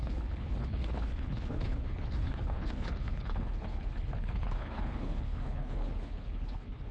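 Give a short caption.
Vehicle driving through loose sand on Falken Wildpeak AT Trail tyres.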